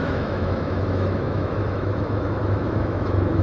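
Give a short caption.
Yamaha Fazer 150's single-cylinder four-stroke engine running under way in traffic, with wind and road noise.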